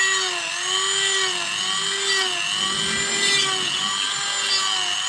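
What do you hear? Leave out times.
Electric angle grinder with a sanding disc, running loud and steady as it sands a bamboo frame.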